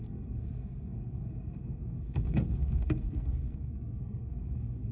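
Steady low road rumble of tyres and engine from inside a moving car's cabin, with a brief louder, rougher stretch a little past the middle.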